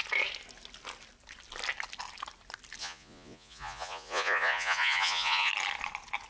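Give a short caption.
Close-miked wet eating sounds from a mouthful of spaghetti in meat sauce: chewing, smacking lips and slurping in noodles, heard as a string of short wet clicks and smears.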